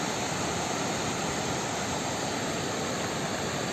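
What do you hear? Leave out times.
River water rushing steadily over a low concrete weir and tumbling through rocky rapids.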